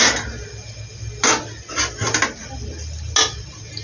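A plastic serving spoon tapping against the side of an aluminium pot while shredded cabbage is stirred: a few separate taps about a second apart, the last and loudest right at the end.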